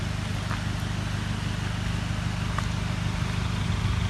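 A 4x4 vehicle's engine idling steadily, a low even drone.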